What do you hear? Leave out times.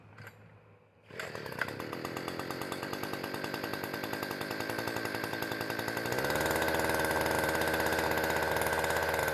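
Blue Max 42.7cc two-stroke string trimmer engine being pull-started.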